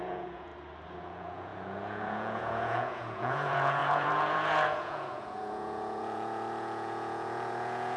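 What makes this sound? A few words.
car engine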